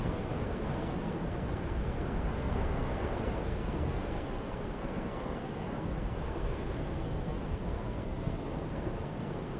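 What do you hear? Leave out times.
Ocean waves breaking on a rocky shore.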